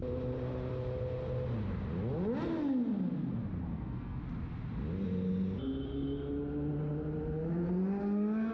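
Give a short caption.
Kawasaki Z900 inline-four engine and exhaust.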